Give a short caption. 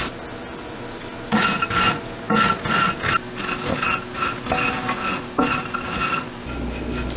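Dry bread cubes scraping and clicking as they are turned in a nonstick frying pan.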